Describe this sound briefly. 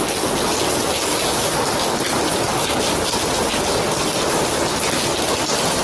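Steady rain: an even hiss with many small, scattered drop ticks through it.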